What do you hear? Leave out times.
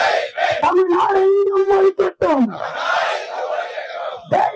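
Protest slogan-chanting.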